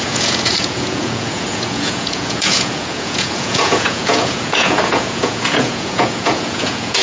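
Scattered sharp clicks and light knocks from handling the Work Sharp belt sharpener while a new belt is fitted. Two louder clacks come about two and a half seconds in and near the end, and no motor runs.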